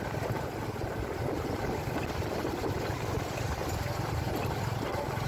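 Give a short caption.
Tuk-tuk's small motorcycle engine running steadily as it rides along a rough dirt road, with wind buffeting the microphone and the carriage rattling.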